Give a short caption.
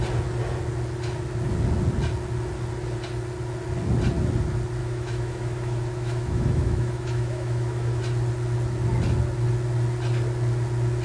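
Stretchy nylon spandex fabric being folded and smoothed by hand.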